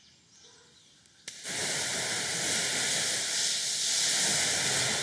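A garden-hose spray nozzle jets water into an emptied plastic rainwater tank, hitting the inside wall to wash out sediment. The spray starts with a click about one and a half seconds in, runs as a steady loud hiss and splash, and cuts off suddenly.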